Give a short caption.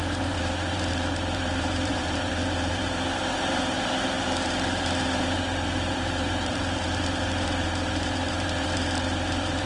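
Cessna single-engine light aircraft's piston engine and propeller running steadily in flight, a loud even drone heard inside the cabin.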